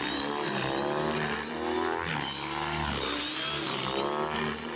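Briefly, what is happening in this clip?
Align T-Rex 600E electric RC helicopter flying aerobatics: the rotor and motor sound rises and falls in pitch again and again, with a high whine moving along with it.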